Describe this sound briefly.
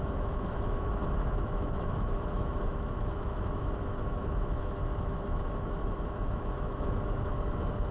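Micro Interceptor RC plane's electric motor and propeller whining steadily, heard from on board with wind rushing and buffeting over the microphone.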